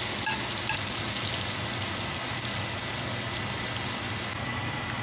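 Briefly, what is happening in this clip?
Flour-coated cauliflower florets sizzling as they shallow-fry in oil in a wok.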